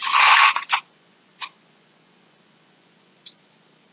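A short noisy rustle lasting about a second, then two faint clicks over near silence.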